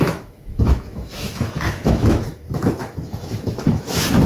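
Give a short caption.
Large cardboard shipping box being handled and turned over on a carpet: cardboard scraping and rubbing.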